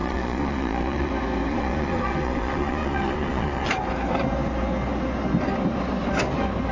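Kobelco SK210 hydraulic excavator's diesel engine running steadily as the bucket digs into loose soil, with a few brief sharp clicks about three and a half seconds in and again near seven.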